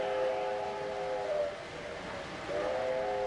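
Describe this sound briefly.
O-gauge model steam locomotive's whistle sounding a steady chord of several tones.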